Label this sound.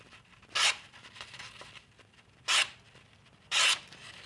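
knife cutting paper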